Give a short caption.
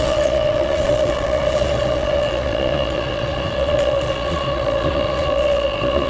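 JR Chuo Line electric commuter train running on its rails, heard from on board: steady wheel and rail noise under a whine of several steady pitches.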